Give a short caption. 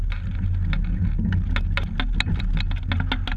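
Rowing double scull moving through the water, heard through a camera fixed to the boat: a steady low rumble of hull and water with a dense crackle of fine ticks on top.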